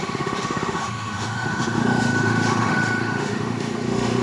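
Several motorbike engines running in a slow street procession, with a steady high horn tone held for a couple of seconds and faint regular knocks.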